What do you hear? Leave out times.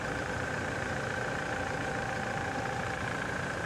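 Toyota Hilux engine idling steadily, heard from beneath the truck beside the newly fitted power steering rack, with a steady high tone over the idle.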